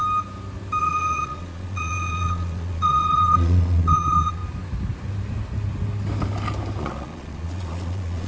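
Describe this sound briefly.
Backup alarm on a Mack rear-loader garbage truck beeping steadily as the truck reverses, over its diesel engine running.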